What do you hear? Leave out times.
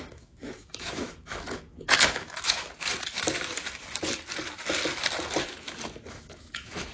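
A person chewing and crunching food close to the microphone: wet mouth sounds and crisp crunches.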